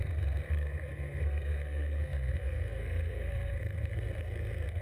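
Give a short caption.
Norton 750 Commando's parallel-twin engine running hard under load on a hillclimb. The note shifts a few times as the revs change.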